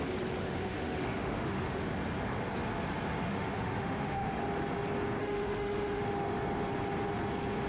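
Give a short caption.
KTM Duke 250 single-cylinder motorcycle engine running at a steady cruise. Its note holds level and shifts slightly a few times, with rushing wind noise throughout.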